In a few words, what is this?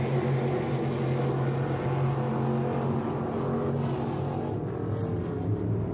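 race car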